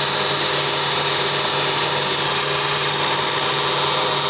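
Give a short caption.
A 2x42 belt grinder running steadily: an electric motor hum under the hiss of the abrasive belt grinding steel.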